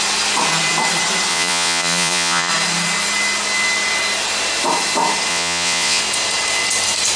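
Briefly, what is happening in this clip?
Steady hum and airy whir of an electric motor blowing air.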